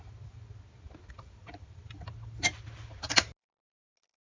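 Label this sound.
lathe handling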